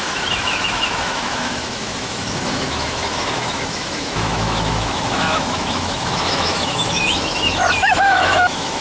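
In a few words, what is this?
rooster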